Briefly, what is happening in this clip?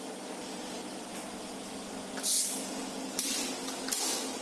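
Steady electrical hum of workshop equipment with a few fixed low tones, broken by about eight short swishes and clicks of LED strips being handled on the test table.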